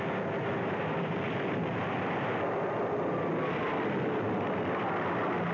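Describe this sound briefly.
Warplane engines droning in a dense, steady roar, their pitch sliding up and down several times as planes pass over.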